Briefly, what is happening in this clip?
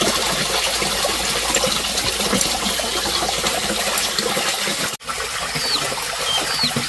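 Outdoor ambience of birds calling.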